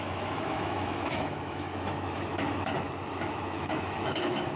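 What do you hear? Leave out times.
XCMG XE370CA crawler excavator's diesel engine running steadily under working load, with a steady whine over it and a few short knocks as the boom and bucket work in sand.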